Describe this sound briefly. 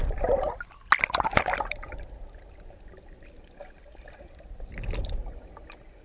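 Water splashing around an action camera as it breaks the surface.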